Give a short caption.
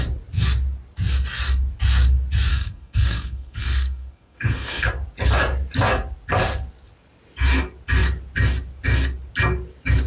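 Hand-held wire brush scrubbed back and forth over a rusty steel hatchet head held in a vise, scraping off the rust.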